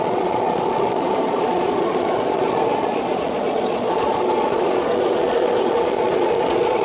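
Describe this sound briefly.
Model freight train running past at close range: a steady mechanical whir from the motors and gearing.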